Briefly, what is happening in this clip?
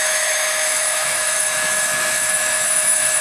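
Turbine-powered RC scale Bell 412 helicopter flying: the steady high whine of its small gas turbine over the whoosh of the rotor blades.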